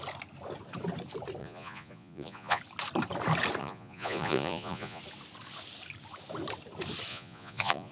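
Sea water lapping and sloshing against the side of a small outrigger boat, with wind on the microphone and scattered brief swishes and knocks as a fishing handline is pulled in hand over hand over the gunwale.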